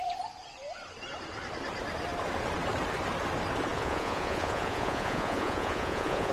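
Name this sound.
waterfall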